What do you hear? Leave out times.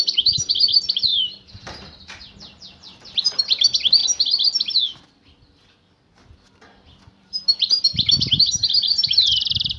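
European goldfinch singing: phrases of rapid, high twittering notes with short pauses between them.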